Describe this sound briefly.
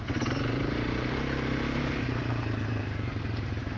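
ATV engine running as it is ridden, with a fast steady pulse.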